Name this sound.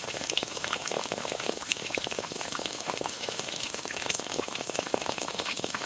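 pouring water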